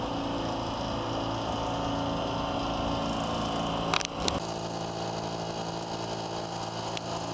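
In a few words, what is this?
machinery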